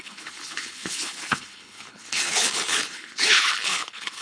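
Zipper on a red zippered watch-strap case being pulled open in two runs, starting a little over two seconds in and again about three and a half seconds in, after a few light clicks of the case being handled.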